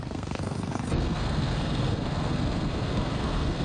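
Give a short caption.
Vintage motorcycle engine running steadily at riding speed, heard from on board with wind rushing over the microphone.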